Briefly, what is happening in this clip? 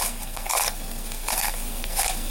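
Plastic face-turning octahedron puzzle being turned by hand: quick clicks and rattles of its layers snapping round, in short irregular runs with brief pauses between.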